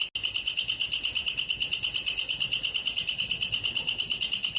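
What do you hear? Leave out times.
Katydid (belalang kerek) calling.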